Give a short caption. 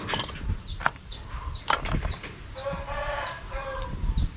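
Metal spoon stirring and scraping a thick sauce against a ceramic bowl, with frequent light clinks.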